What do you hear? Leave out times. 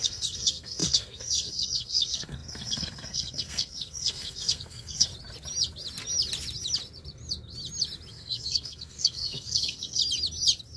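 A brood of baby chicks, with a few ducklings among them, peeping continuously: many short high chirps overlapping, with a few light knocks now and then.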